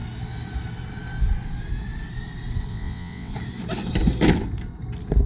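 A motorhome's electric patio awning retracting: a faint motor whine rising slowly in pitch, then a few knocks and clunks about three and a half seconds in as the awning arms fold closed against the coach.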